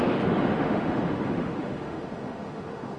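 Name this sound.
sound effect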